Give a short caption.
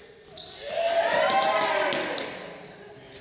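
Young people moving about a sports hall, their voices echoing.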